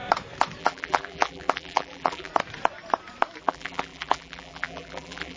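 Spectators in the stands clapping in a fast, steady rhythm, about three and a half claps a second, stopping about four seconds in, with faint calls from the crowd behind.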